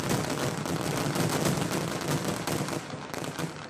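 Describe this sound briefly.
Fireworks finale barrage: a dense, continuous rattle of bangs and crackling explosions.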